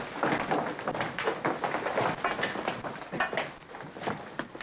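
A crowd of hurried footsteps with knocks and thumps, dense and irregular, thinning out a little near the end.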